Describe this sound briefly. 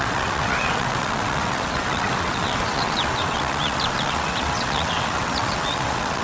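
Steady outdoor background noise with faint, scattered bird chirps.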